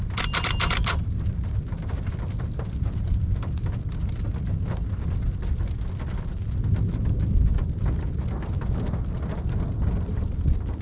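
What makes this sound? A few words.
thunder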